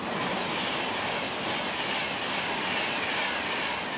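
Passenger train passing at speed: a loud, steady rush of wheel and air noise that starts suddenly, with a higher band that slowly falls in pitch, fading away near the end.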